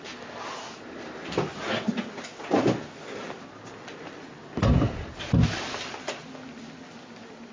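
A series of knocks and thumps: several softer ones early on, then two loud sharp bangs a little under a second apart near the middle, and a weaker knock after them.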